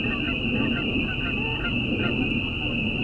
Tiny Marsh, Tiny, Ontario - Tiny Marsh in the Evening
Tiny Marsh, Tiny, Ontario - May 14, 2019
Best heard through headphones.
Marsh sounds in the evening (9:30pm) Rural marsh with Canada Geese, Peepers. Jet flies overhead. Mics placed 0.5 Km into the marsh on a dike in open area. Natural reverb from trees surrounding open water. Road noise 2Km away. Recorded with ZoomF4 with UsiPro Omni mics. No post processing used of any kind. I am a beginner and looking for CC.